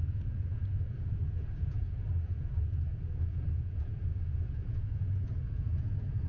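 Steady low rumble of a moving train heard from inside the carriage, with a few faint scattered clicks.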